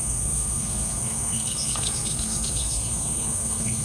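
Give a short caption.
Steady high-pitched insect chorus, with short chirps now and then and a few small clicks over a low rumble.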